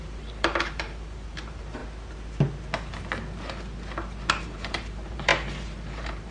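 A T-handle 5 mm Allen wrench clicking on small cap screws as they are backed out of a plastic cover on a motorcycle's top triple clamp: a string of light, irregular clicks.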